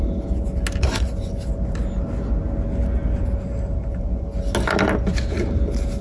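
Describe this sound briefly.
Light scratching and scraping of a toothpick and a small wooden-handled pick working ground coffee into a hot-glue mould.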